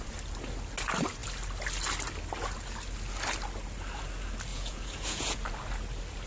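Footsteps crunching in snow: a string of uneven steps, the loudest pair about half a second in and another near the end.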